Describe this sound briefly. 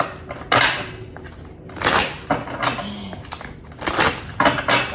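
Tarot cards being shuffled and handled, rustling and slapping together in short, irregular bursts with a few sharp clicks.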